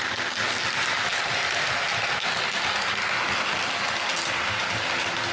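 H0-scale model train, a model SU46 diesel locomotive with a passenger coach, running along the layout track: a steady rattling rush of wheels on the rails with scattered sharp clicks, easing slightly near the end as it moves off.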